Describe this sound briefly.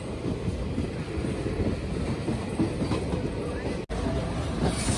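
Indian Railways passenger coach running along the track, heard from its open doorway: a steady rumble with the wheels clattering over the rails.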